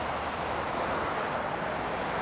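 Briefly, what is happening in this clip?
Steady road traffic noise from a motorway, cars passing one after another.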